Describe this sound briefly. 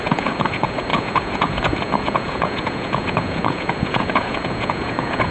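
Horse's hooves striking sandy ground at a walk.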